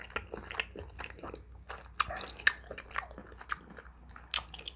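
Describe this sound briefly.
Close-miked chewing and wet mouth sounds of eating soft spicy spaghetti noodles, with four louder slurps of noodles.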